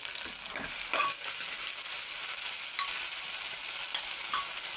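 Sliced onions sizzling in hot mustard oil with whole spices and crushed ginger-garlic in an aluminium pressure cooker, stirred with a spatula. The sizzle grows louder about a second in, and the spatula clicks against the pot a few times.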